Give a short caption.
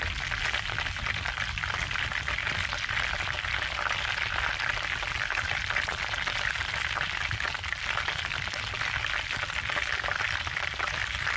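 Chicken legs frying in hot oil in a cast-iron grill pan.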